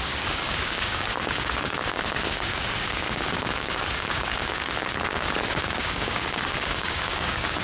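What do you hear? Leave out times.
Steady rain falling on an umbrella held overhead.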